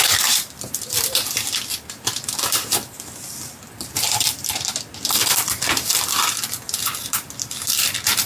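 Thin clear plastic packaging film crinkling and crackling in scattered bursts as it is handled, with a short lull about three seconds in.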